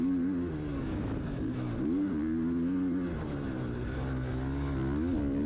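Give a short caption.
KTM 450 SX-F four-stroke single-cylinder motocross engine at race speed. It revs up and drops back again and again as the rider opens and rolls off the throttle through the turns, heard close up from the bike's onboard camera.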